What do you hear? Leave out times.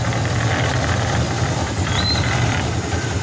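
Engine of construction machinery running steadily with a low drone.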